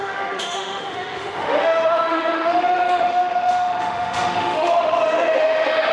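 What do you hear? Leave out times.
A handball bouncing on a sports-hall floor amid shouting from players and spectators, all echoing in the large hall.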